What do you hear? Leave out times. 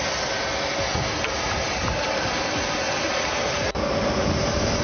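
Heavy rotator wrecker's diesel engine running steadily with a droning whine, its tone changing abruptly a few times.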